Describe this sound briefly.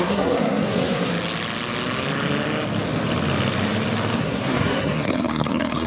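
Engines of several demolition derby cars running together, revving up and down with pitch rising and falling over and over.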